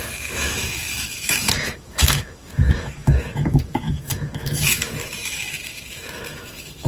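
Washi painter's tape being peeled off watercolor paper: a faint tearing rustle with a few short clicks. The tape is pulling away a little of the paper surface as it comes off.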